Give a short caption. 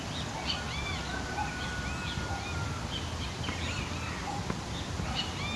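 Many small birds chirping and calling over one another, short repeated chirps throughout, over a low steady rumble.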